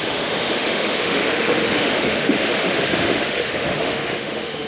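Jeep Wrangler Rubicon driving past on a wet, muddy field track: a swell of engine and tyre noise with a watery wash, loudest in the middle and easing off toward the end, with one sharp click near the middle.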